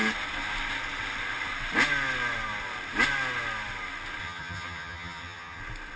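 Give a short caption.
Yamaha YZ125 two-stroke single-cylinder engine riding off-road, its revs rising and falling again and again as the throttle opens and closes through the gears, with a steady rushing noise and a few sharp knocks from the bumps.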